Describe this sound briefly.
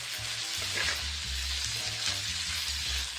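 Diced tugi (lesser yam), carrots and corn frying with corned beef in a pan: a steady sizzle while the mixture is stirred. A utensil knocks or scrapes sharply against the pan a few times.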